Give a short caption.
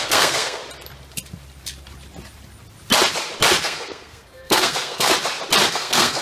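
Rapid pistol fire from a Production-division handgun: dozens of sharp shots in quick strings of two to six, with short pauses between strings as the shooter moves to new positions.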